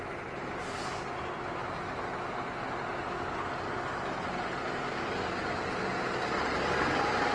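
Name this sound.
engine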